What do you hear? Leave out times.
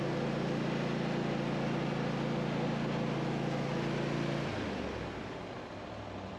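Tractor engine running steadily.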